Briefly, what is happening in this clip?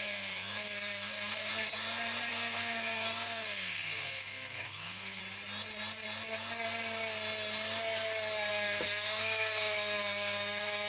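Handheld rotary tool spinning a steel wire wheel brush against a corroded diecast metal body, stripping deep corrosion. The motor whine repeatedly dips in pitch and recovers over a steady scratchy hiss, easing off briefly a few times.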